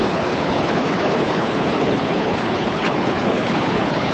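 Steady rush of ocean surf, with wind.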